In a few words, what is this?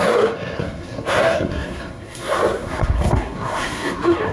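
breathing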